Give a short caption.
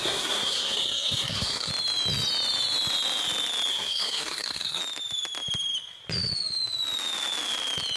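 Fireworks going off.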